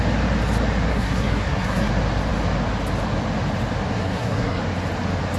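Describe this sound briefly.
Steady outdoor rumble of distant surf breaking on the beach mixed with traffic on the coastal road below.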